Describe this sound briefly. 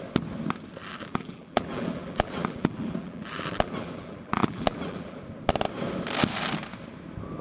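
Fireworks, rockets and aerial shells, going off together: a dense, irregular string of sharp bangs and pops over a continuous low rumble of more explosions.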